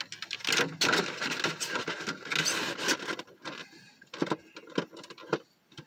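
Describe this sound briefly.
Handling of a cardboard Funko Pop box and the small pin packed with it: irregular rustling, crinkling and small clicks of cardboard and plastic.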